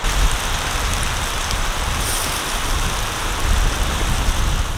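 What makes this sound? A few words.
grilling chicken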